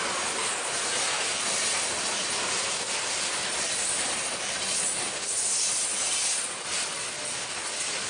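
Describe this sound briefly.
Covered hopper cars of a freight train rolling past close by: a steady, loud rush of steel wheels running on the rails.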